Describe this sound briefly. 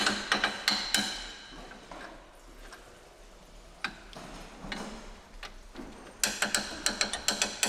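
Quick, sharp hammer blows on metal with a short ringing after each.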